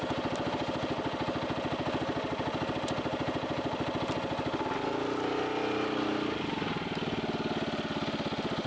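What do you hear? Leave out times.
Motorcycle engine running as the bike rides off at low speed, its note rising and falling several times with the throttle.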